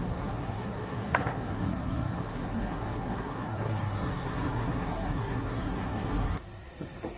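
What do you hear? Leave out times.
Steady low rumble and hiss of background noise.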